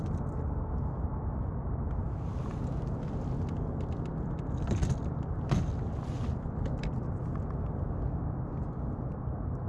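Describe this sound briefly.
A steady low mechanical hum, with small clicks and brief scrapes scattered through it.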